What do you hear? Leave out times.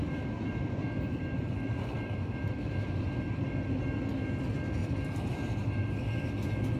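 A freight train's empty log wagons rolling past over a level crossing.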